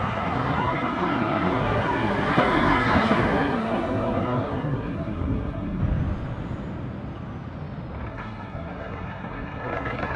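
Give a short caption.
Volvo FH semi-trucks with six-cylinder diesels passing one after another at low speed, engine drone and tyre noise swelling and fading as each goes by. The loudest pass.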